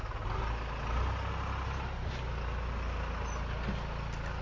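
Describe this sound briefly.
Heavy machine's engine running steadily while it works, a deep continuous rumble.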